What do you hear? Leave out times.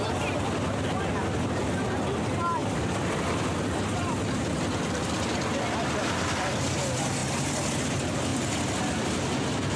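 A field of dirt-track modified race cars' V8 engines running together, a loud, steady drone with no big rise or fall.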